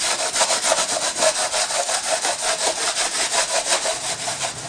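Shop towel wetted with acetone scrubbed briskly back and forth over the aluminium deck of a Saturn S-Series engine block, about six rubbing strokes a second, stopping just before the end. The deck is being cleaned down to bare metal for the new head gasket.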